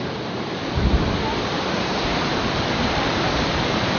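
Steady rush of a river pouring down wide, stepped stone cascades, with a low thump about a second in where the rush comes in louder.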